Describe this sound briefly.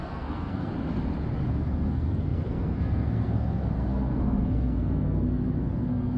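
Road traffic passing on a wet city boulevard: a steady noise of cars going by.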